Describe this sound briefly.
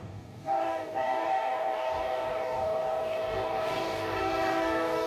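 Amtrak diesel locomotive's horn sounding a chord.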